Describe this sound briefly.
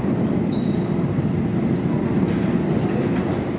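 R160-series subway train pulling out of the station into the tunnel.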